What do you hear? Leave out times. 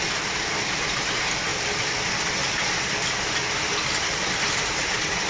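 Heavy downpour with hail: a steady, dense hiss of falling water, with scattered sharp ticks of hailstones striking.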